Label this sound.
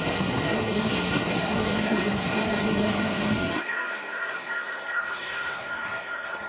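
crossing bell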